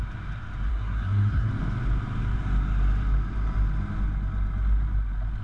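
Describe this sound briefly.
Loud, steady exhaust rumble of a pulling truck's small-block V8, running at low throttle with small swells in level as it creeps along.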